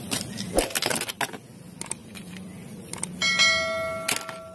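Hard plastic toy trucks clattering as they are picked up and set down, with a few sharp knocks in the first second and a half. About three and a half seconds in, a bell-like chime rings for about a second and a half: the ding of an on-screen subscribe-button overlay.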